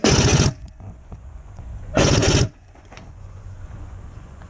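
Airsoft rifle firing short full-auto bursts, a rapid mechanical rattle of shots: two quick bursts right at the start and a third about two seconds in.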